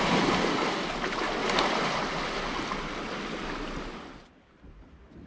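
Water splashing and rushing as an African elephant wades through a shallow river, mixed with wind noise on the microphone. The rushing cuts off sharply about four seconds in, leaving faint ambience with a few light ticks.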